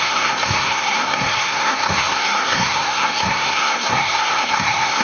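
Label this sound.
engine starter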